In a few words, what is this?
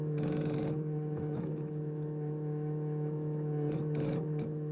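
excavator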